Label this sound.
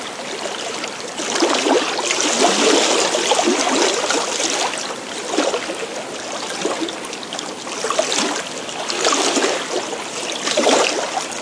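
lake waves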